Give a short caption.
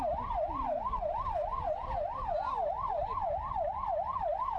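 Siren of a Peugeot Boxer fire-brigade rescue vehicle on an emergency run, heard from inside the cab over engine and road rumble.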